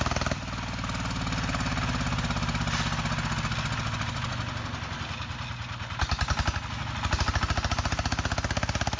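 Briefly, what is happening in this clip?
Single-cylinder diesel engine of a công nông two-axle-drive farm tractor, running with a fast chugging beat, its revs rising and falling several times.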